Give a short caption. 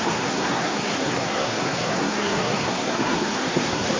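Swollen, muddy floodwater of the Sapta Koshi river rushing and churning past the Koshi Barrage piers, a steady, unbroken rushing of water from a river in flood near danger level.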